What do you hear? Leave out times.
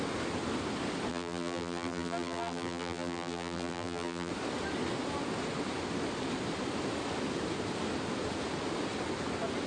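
Steady rushing of waterfall water cascading over rocks.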